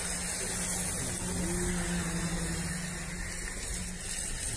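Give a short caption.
Steady road noise of a car moving along a wet street: tyre hiss on wet pavement over a low engine rumble.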